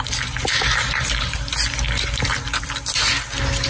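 Cane Corso puppies, four weeks old, eating wet raw ground meat from a stainless steel pan: irregular wet smacking, licking and chewing clicks from several mouths at once.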